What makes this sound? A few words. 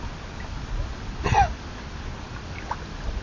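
dog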